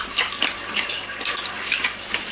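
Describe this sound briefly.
Eating noises: irregular small clicks and wet smacks as people chew fried chicken off the bone.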